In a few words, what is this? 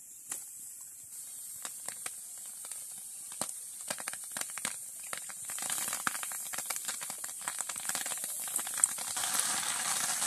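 frying food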